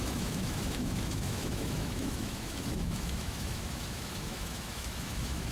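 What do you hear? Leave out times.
Steady rain with low thunder, slowly fading.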